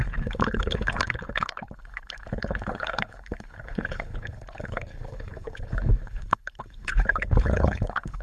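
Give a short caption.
Water gurgling and sloshing heard through a camera held under the surface, muffled.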